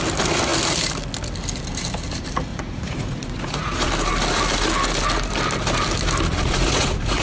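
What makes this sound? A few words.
cereal bag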